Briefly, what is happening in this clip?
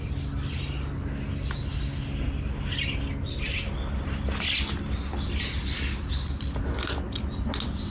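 Small birds chirping and tweeting over and over in short high calls above a faint low hum.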